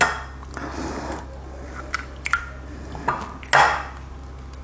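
Hen's eggs being knocked against the rim of a white ceramic bowl to crack them: a sharp knock just after the start and a louder one a little before the end, with a few softer clicks in between.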